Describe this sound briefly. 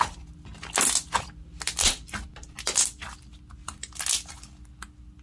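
Glossy, semi-thick slime being squeezed, folded and pressed by hand, giving irregular sticky pops and crackles as air pockets burst.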